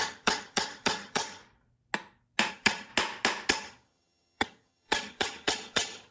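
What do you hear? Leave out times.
Hammer taps on a GM TH400 transmission's oil pump, driving the pump down into the case around its threaded bolts. Sharp taps come in quick bursts of several strikes.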